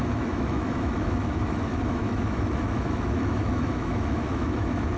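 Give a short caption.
Ford Maverick's cabin heater blower running on full, a steady rush of air from the dash vents.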